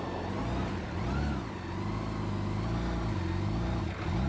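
Campagna T-Rex's BMW motorcycle straight-six engine revving up and dropping back about three times as the clutch is let out to pull away from a stop.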